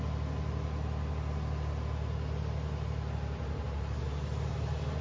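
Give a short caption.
A vehicle's engine running with a steady low hum, heard from inside the vehicle.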